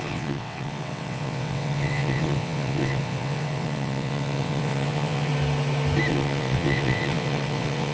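Creality Ender-3 3D printer printing: its stepper motors give short whining tones that shift pitch in steps as the print head moves, over a steady low hum.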